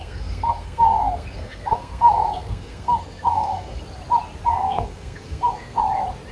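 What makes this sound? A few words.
bird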